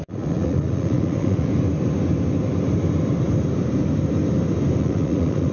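Steady engine and airflow noise of a jet airliner in flight, heard inside the passenger cabin. The sound cuts out for an instant just after the start, then runs on evenly.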